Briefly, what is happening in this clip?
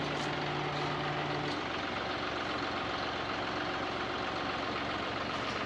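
John Deere utility tractor's diesel engine running steadily at idle, with a few faint clicks.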